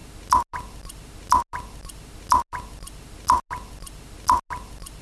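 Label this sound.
water drop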